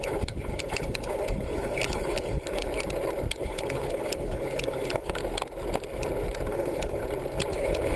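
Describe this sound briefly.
Ride noise picked up by a camera mounted on a moving bicycle: a steady rush of wind and tyres on the paved road, with frequent small rattles and knocks from the bike and its metal rack.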